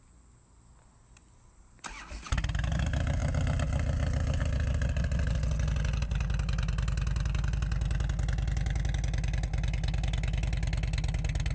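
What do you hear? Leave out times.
2005 Harley-Davidson Road King's 88-cubic-inch Twin Cam V-twin, on stock headers with Vance & Hines slip-on mufflers, cold-started after sitting about five days.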